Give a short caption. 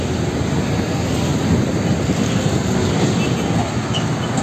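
Road traffic with a heavy truck driving by: a steady noise of engine and tyres.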